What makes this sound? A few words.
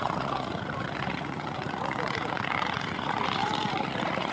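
airplane engine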